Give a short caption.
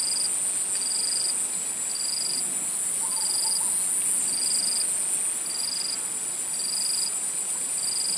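Insects calling in chorus: a steady high-pitched drone.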